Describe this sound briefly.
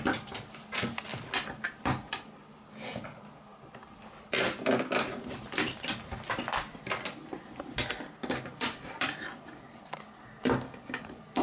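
Kid K'nex plastic pieces and connector rods being clicked and pushed together by hand and knocked against a wooden tabletop.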